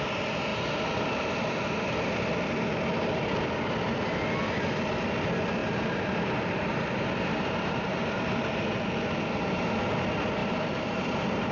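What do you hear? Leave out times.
F-35B's Pratt & Whitney F135 jet engine and shaft-driven lift fan running at hover power in vertical-flight mode.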